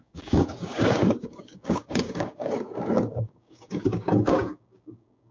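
Shrink-wrapped trading-card hobby boxes being pulled out of a cardboard shipping case and set down on a table: an irregular run of cardboard rustles, scrapes and knocks, with one sharp click a little after halfway.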